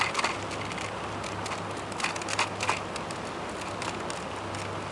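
Bicycle riding along a boardwalk: a steady low rolling hum with scattered clicks and rattles, a cluster just after the start and another about halfway through.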